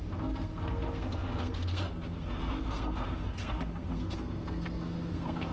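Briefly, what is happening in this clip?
Excavator's diesel engine and hydraulics running steadily under digging load, heard from inside the cab.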